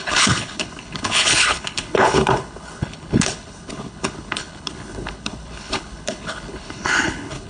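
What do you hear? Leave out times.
Plastic Blu-ray case being handled: scattered clicks, taps and rustles as a disc is pressed on and lifted off its holder. A few sharp plastic clicks stand out.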